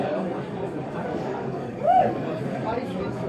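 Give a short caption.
Audience chatter in a hall: several people talking over one another.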